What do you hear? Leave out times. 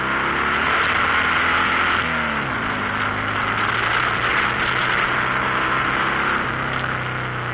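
Air-cooled Volkswagen flat-four engine of an off-road buggy running under load on a rough dirt trail.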